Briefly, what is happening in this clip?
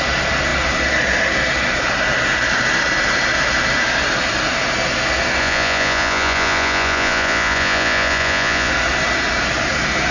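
Handheld hair dryer running steadily, a rush of blown air with a thin high whine from its motor, as it dries a wet cat's fur.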